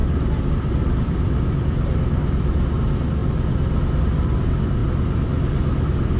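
Radial piston engines of a Ford Trimotor running steadily at low taxi power, heard from inside the cabin as a low, even engine sound.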